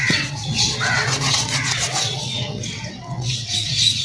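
A knife scraping and cutting as it scores slashes into a whole fish on a metal plate, with birds calling in the background.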